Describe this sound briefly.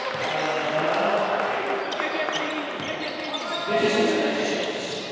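Voices talking over an indoor basketball game, with the ball bouncing on the hardwood court and the echo of a large sports hall.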